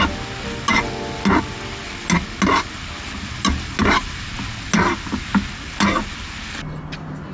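A cooking utensil knocking against a pot about a dozen times at an uneven pace while stirring noodles, each knock sharp with a short ring. The knocking stops abruptly about six and a half seconds in.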